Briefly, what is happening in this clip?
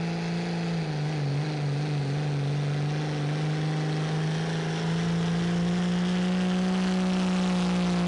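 Diesel engine of a Dodge Ram pulling truck held at high revs at the line, a steady drone under a high whine that climbs slowly in pitch.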